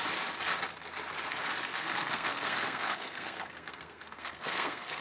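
Plastic bag crinkling and rustling around a spin-on oil filter as it is twisted off by hand inside the bag.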